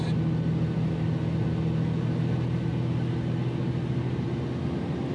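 Car engine running steadily at cruising speed with tyre and road noise, a low even drone heard from inside the cabin.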